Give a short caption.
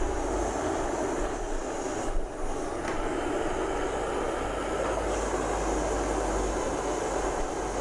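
Backpacking gas canister stove burner running with a steady hissing rush under a frying pan.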